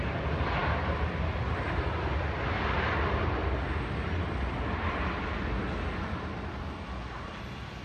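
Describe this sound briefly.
Jet airliner's engines rumbling as the twin-engine widebody rolls down the runway.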